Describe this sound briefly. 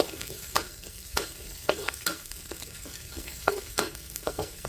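Chopped onion, garlic and carrot sizzling in a hot wok while a steel spatula scrapes and clicks against the pan.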